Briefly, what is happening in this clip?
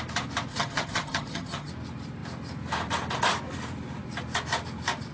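A brush scrubbing gearbox parts clean in kerosene.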